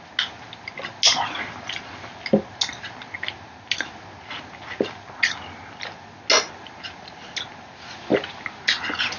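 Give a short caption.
Someone eating a grape fruit bar: scattered bites and chewing with short sharp clicks.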